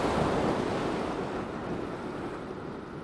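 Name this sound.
wind noise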